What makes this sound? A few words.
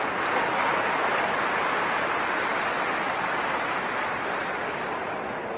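crowd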